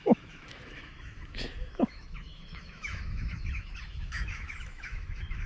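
Ducks calling: two short, sharp calls at the start and another about two seconds in, over a low rumble.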